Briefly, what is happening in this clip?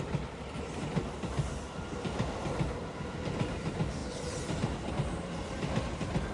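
Electric commuter trains of the Keisei Main Line at a station, with wheels clattering over rail joints.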